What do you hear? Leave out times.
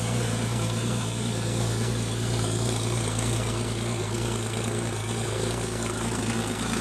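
Tuned Nissan GT-R R35's twin-turbo V6 idling steadily.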